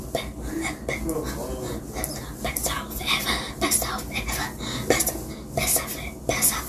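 A girl's faint whispering, with soft rustles and light clicks scattered through it.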